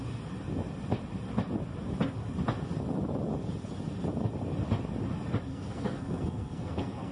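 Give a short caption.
Heritage steam train running, heard from one of its carriages: a steady rumble with frequent clicks and clatter from the wheels over the rails.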